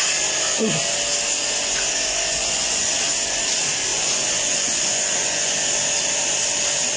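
A small electric motor running steadily, a hum with a high hiss, with a brief falling voice-like sound about half a second in.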